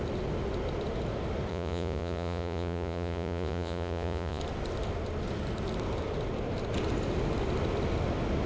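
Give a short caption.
Riding noise from a moving motorbike: wind rushing over the microphone mixed with engine and tyre noise.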